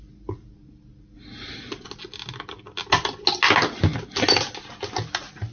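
Multimeter test probes clicking and scraping against the plastic terminal connector of a Dyson V7 battery pack as they are worked into its pin slots. A few light clicks come first, then a run of rapid clicking and rattling in the second half, loudest about three and a half seconds in.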